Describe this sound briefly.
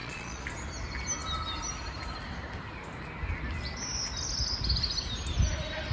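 Several songbirds singing and calling, many short chirps and phrases overlapping, over a steady low background rumble.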